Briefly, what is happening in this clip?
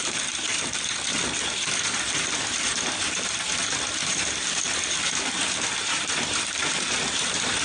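Homemade crank-and-linkage mechanism on a bicycle, driven by an electric motor, running steadily. Its chain, sprockets and aluminium arms make a fast, even mechanical rattle.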